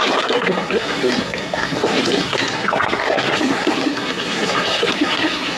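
Water splashing and lapping close against a kayak, with scattered small knocks and clicks.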